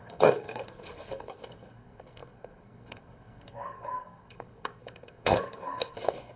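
Knife blade piercing and cutting the hard bottom of a plastic PET bottle: irregular crackling clicks of the plastic, with two louder cracks, one about half a second in and one near the end.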